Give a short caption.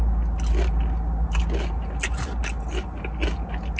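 A person chewing a crispy fried onion ring close to the microphone, with irregular crunches.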